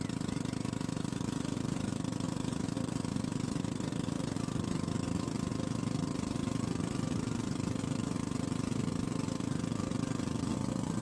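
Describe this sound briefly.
Small wooden boat's engine running steadily under way, with a fast, even pulse.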